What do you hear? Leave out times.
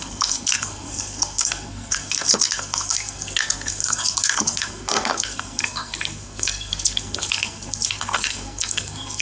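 Shiba Inu chewing a small milk-flavoured bone chew, with irregular crunches and sharp clicks of its teeth throughout, over a low steady hum.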